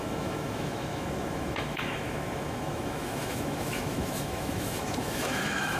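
Two sharp clicks of a snooker shot about a quarter second apart, a cue tip striking the cue ball and then the cue ball hitting another ball, over a quiet, steady arena hush.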